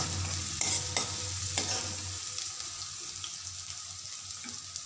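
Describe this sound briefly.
A metal ladle scrapes and clicks against a metal kadai while stirring chopped green garlic and ginger-chilli paste that sizzle in hot oil.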